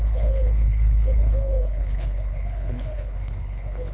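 Caged Thai spotted doves giving several short, soft coos over a steady low hum, with a single click near the end.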